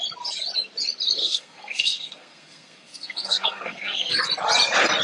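Caged birds chirping in many short, high calls, with a brief lull about halfway through and a busier, louder stretch near the end.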